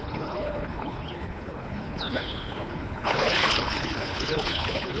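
A splash of water with about a second of pouring and dripping, a little after halfway; this is the loudest sound. Twice, a bird gives a short whistle that falls in pitch.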